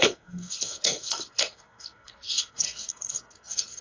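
Hands handling a small paper sticky note and small craft tools on a cutting mat: a string of crisp clicks and paper rustles, the sharpest about a second in.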